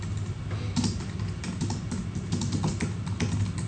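Typing on a computer keyboard: a quick, irregular run of keystrokes as a password is entered.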